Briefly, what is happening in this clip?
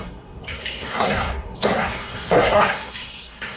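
Sparkling mineral water poured from a plastic bottle into a Thermomix mixing bowl.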